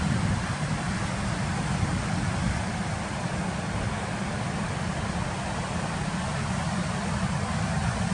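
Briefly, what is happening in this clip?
Steady rush of a waterfall's white water pouring between boulders, with a strong low rumble underneath.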